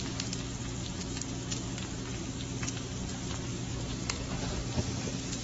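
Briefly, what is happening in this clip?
Pizza rolls faintly sizzling on a hot baking sheet: a soft steady hiss with many small scattered pops and crackles.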